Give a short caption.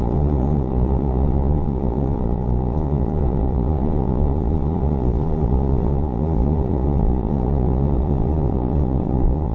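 Steady cabin noise of a jet airliner in flight, heard from a window seat: the dull rush of the jet engines and airflow over the fuselage, with a steady hum running through it.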